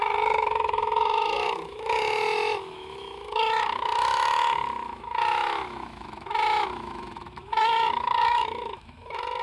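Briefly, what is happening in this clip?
Homemade balloon-membrane horn driven by the exhaust of a Honda SP125 motorcycle, blaring a buzzy tone whose pitch wavers with the throttle. It sounds in one long blast.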